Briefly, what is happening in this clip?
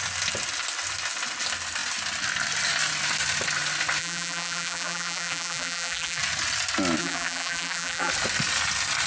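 Sliced onions sizzling as they fry in hot oil in a kadai, with a metal spatula scraping and clicking against the pan as they are stirred.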